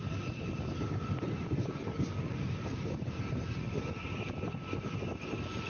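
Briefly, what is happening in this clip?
Passenger train running at speed, heard from an open coach doorway: wheels rumbling and clacking on the track, with wind.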